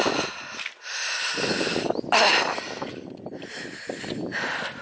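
A woman's heavy, laboured breathing while walking, several breaths about a second long each with short pauses between. Her breathing is strained after a bout of chest trouble she likened to an asthma attack.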